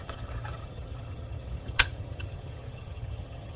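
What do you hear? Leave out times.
Hot oil sizzling steadily as shredded potato and onion deep-fry in a pan. Scattered sharp clicks and knocks come from chopsticks and a wire-mesh strainer against the pan.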